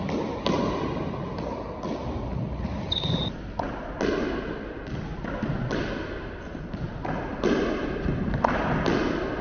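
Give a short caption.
Squash ball being hit with a racket and thudding off the court walls and floor in an irregular series of sharp knocks.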